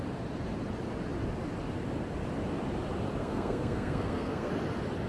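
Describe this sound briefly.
Ocean surf washing onto the beach: a steady rushing noise that swells a couple of times, with wind rumbling on the microphone.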